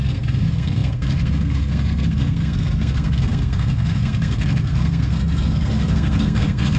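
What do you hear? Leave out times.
Classic cars' engines rumbling as the cars roll slowly past one after another.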